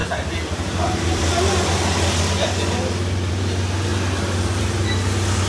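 Street traffic: a steady low engine hum from motorbikes and cars on the road, with faint voices in the background.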